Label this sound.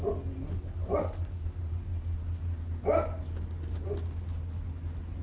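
dog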